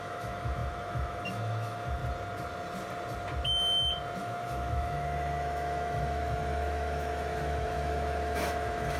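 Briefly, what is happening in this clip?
BGA rework station running with a steady electrical whine; its touchscreen gives a few faint blips.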